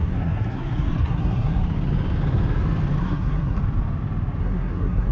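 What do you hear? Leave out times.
Street traffic: motor vehicles, including tuk-tuks, running and passing, a steady low rumble of engines and road noise.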